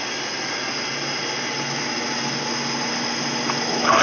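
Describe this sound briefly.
Kretor 15-litre stainless-steel industrial tilting blender running, its motor driving the blade through a papaya-and-water mix in a swirling vortex.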